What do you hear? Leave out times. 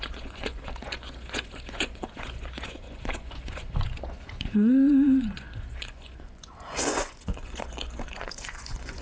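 Close-miked wet chewing and biting of spicy steamed monkfish with thin wheat noodles, a steady run of small mouth clicks.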